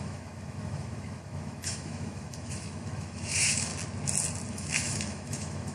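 Hands picking up and handling a small plastic container of sequins: a few faint rustles and rattles, mostly in the second half, over a steady low hum.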